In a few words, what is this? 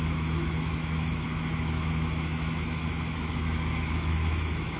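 combine harvester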